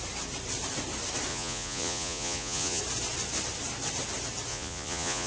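Plastic wrap being pulled off the roll and stretched across a doorway: a steady hiss with faint crackles.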